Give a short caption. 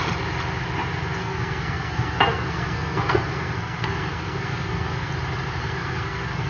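Steady low engine-like rumble with a few light splashes and ticks of water as someone wades through a muddy ditch.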